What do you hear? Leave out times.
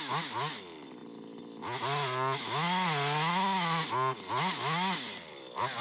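Two-stroke chainsaw cutting into the base of a tree trunk at high throttle, its note wavering down and up as the chain loads and frees in the wood.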